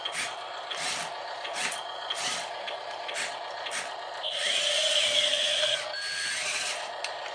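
Small RC skid steer loader's electric drive motors and plastic gears grinding as it pushes its bucket into sand, with a rhythmic rasp about twice a second. A steadier whine joins for a second or two partway through.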